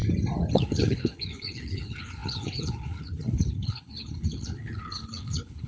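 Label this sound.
bird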